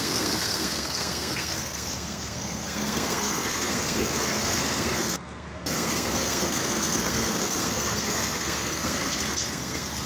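Steady rain pouring down, as recorded by a phone, with a brief break in the sound about halfway through.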